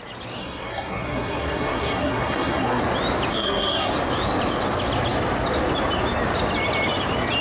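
Outdoor ambience fading in: a steady broad rush with a faint low hum, and songbirds chirping and whistling in short, sliding calls.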